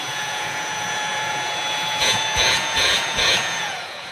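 Dreame V11 cordless stick vacuum's motor running in Eco mode with a steady high whine, broken by three short rushes of air about halfway through. The whine winds down near the end.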